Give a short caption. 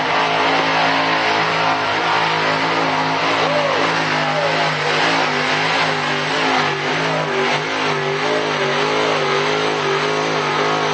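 Pickup truck engine running hard at high, steady revs while pulling a weight sled in a truck pull.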